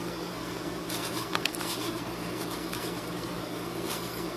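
Steady low hum and hiss of room tone, with a few faint clicks of small screws and parts being handled about a second in and again near the end.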